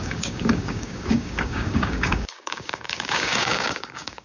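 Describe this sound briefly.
Crinkling and tearing of a wrapper with crisp crunches and cracks of a monaka wafer being handled and bitten.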